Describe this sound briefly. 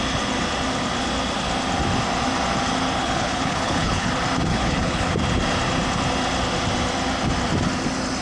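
Alishan Forest Railway diesel locomotive running steadily as it slowly approaches, with a few light clanks.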